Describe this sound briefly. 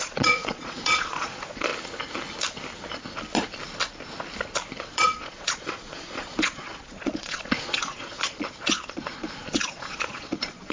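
Metal spoon stirring and scraping chatpatey, a dry spiced puffed-rice mix, in a glass bowl: a run of irregular sharp clicks with light crunching. A few clinks ring briefly against the glass.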